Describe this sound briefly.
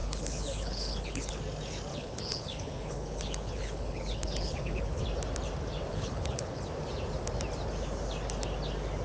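Wild birds chirping and calling over and over, with frequent short, sharp ticks and a low steady hum underneath.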